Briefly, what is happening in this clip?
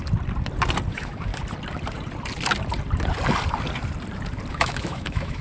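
Wind buffeting the microphone over water sloshing against a small outrigger boat's hull, a steady low rumble, with a few light knocks scattered through.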